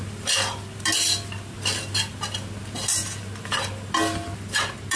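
Metal spatula scraping and knocking against a kadai while stirring gram flour into an onion and spice masala. The strokes come irregularly, several with a brief metallic ring.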